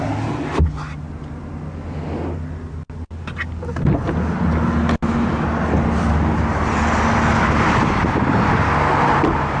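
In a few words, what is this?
traffic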